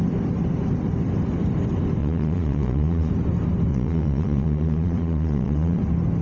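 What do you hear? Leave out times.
Cabin noise of a jet airliner descending on approach: a steady rush of engines and airflow with a constant low hum.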